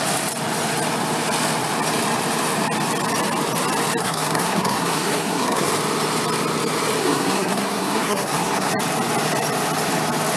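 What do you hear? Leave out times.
Tractor-pulled Amadas 2110 peanut combine and its John Deere tractor running steadily while picking up a windrow of dried peanut vines.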